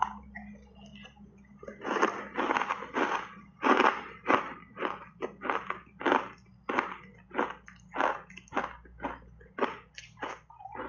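Close-miked crunching of a mouthful of shaved ice being chewed: faint at first, then a steady run of sharp crunches about two a second.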